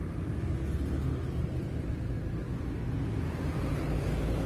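Motor traffic passing close by on the road, a steady engine rumble that grows louder toward the end as a vehicle comes nearer.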